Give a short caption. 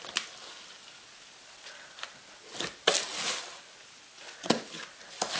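Fluffy shaving-foam slime being poked and squeezed by fingers: irregular sharp pops and clicks as trapped air pockets burst, a few dozen of them unevenly spaced.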